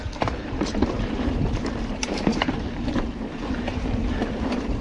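Mountain bike rolling over a rough dirt trail: a steady rumble of tyre noise with frequent rattling clicks and knocks, and wind rushing over the microphone.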